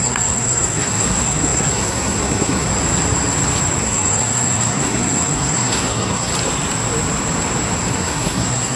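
Steady high-pitched insect drone, one unbroken tone over a soft background hiss.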